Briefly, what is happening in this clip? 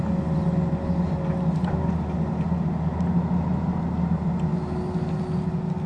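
Tata Hitachi crawler excavator's diesel engine running steadily under load while it digs, with a hydraulic whine that comes and goes and shifts in pitch as the boom and bucket move. Three sharp knocks stand out.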